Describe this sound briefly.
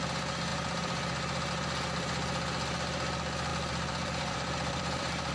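Small stationary diesel engine running steadily, driving a large circular saw blade that rips wooden strips. Four cuts are heard.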